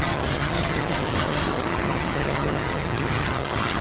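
Skis sliding and scraping over packed snow on a downhill run, a steady hiss, with wind rumbling on the microphone.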